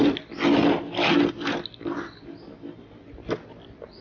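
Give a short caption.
A plastic food container full of popcorn is handled and its snap-on lid pried off.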